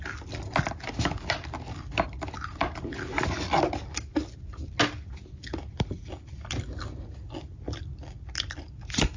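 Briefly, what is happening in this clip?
Crunchy tortilla chips being chewed close to the microphone.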